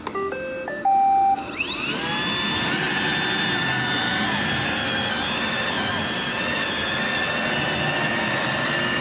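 iRobot Roomba robot vacuum giving a click and a short run of stepped beeps as it starts a cleaning cycle. Its motors then spin up with a rising whine and run steadily.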